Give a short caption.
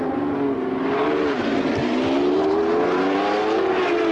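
Formula One racing engines running at high revs on track, several overlapping. Their pitch climbs and drops as the cars accelerate and change gear, with falling sweeps as cars pass by.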